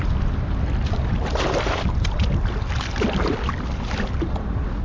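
Water and wind noise around a kayak: a steady low rumble, with a short rush of noise about one and a half seconds in and a few faint clicks.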